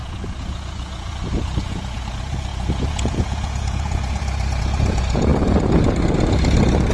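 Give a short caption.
Tractor diesel engine running steadily while it pulls a seed drill through the soil.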